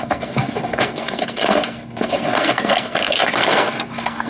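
A small cardboard blind box being handled and opened by hand, then the foil bag inside pulled out, crinkling and rustling in bursts.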